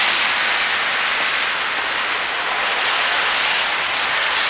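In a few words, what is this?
rain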